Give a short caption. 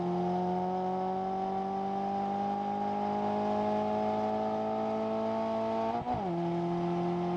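Racing Mini's engine heard from inside the cabin, working hard around a circuit lap.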